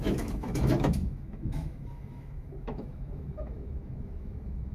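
Old Schindler traction lift: a cluster of clunks and rattles in the first second, then a single sharp click about three seconds in, over a steady low hum.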